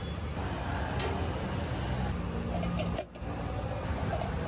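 Steady low rumble of street traffic or an idling engine, with a few faint clicks near the middle and a brief drop in level about three seconds in.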